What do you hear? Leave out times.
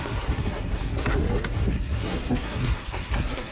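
Mountain bike descending a loose dirt and gravel trail: wind buffeting the microphone with a heavy low rumble, over the crunch and rattle of tyres and bike parts on rough ground.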